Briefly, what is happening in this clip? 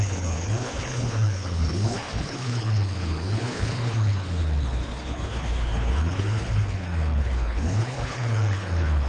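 Ford Focus ST170 four-cylinder engine, breathing through individual throttle bodies, running on a rolling-road dyno.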